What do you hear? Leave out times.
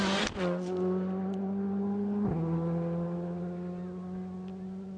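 Rally car engines at full throttle on a closed road stage.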